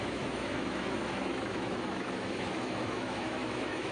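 Helicopter flying low close by: a loud, steady din of rotor and engine.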